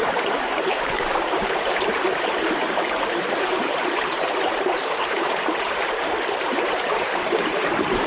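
Small shallow stream running over a gravel bed: a steady rush of flowing water.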